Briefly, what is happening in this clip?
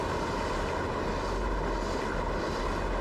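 Shallow stream water rushing steadily over rocks, close and loud.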